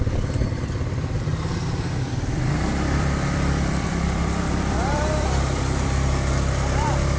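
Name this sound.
ATV engine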